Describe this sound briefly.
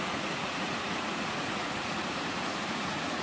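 Waterfall rushing steadily into a mountain stream.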